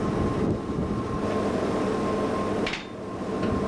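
Mobile crane's engine running steadily, with a short sharp click about three seconds in.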